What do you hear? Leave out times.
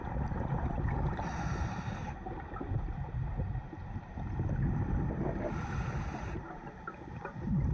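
A scuba diver breathing through a regulator underwater.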